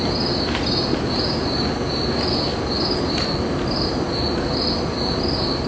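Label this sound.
cricket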